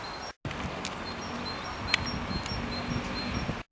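Outdoor park ambience: a steady hush with short, high, repeated chirps of small birds. The sound cuts out completely twice, briefly, about half a second in and just before the end.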